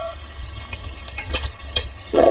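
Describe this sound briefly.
A metal spatula knocking and scraping against a metal kadai and steel plates while fried pumpkin fritters are lifted out.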